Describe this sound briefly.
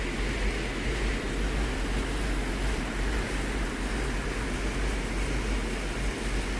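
Lexus LX 570's 5.7-litre V8 engine running steadily on an engine stand, out of the car.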